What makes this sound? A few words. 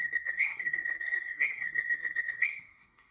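human whistle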